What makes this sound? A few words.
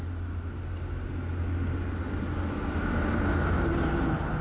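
rumble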